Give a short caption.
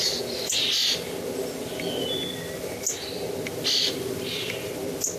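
Garden birds chirping and calling: short, high chirps and twitters scattered throughout, over a low, steady background hum.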